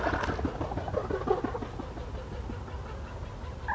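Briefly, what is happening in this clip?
Great cormorant taking off from the water.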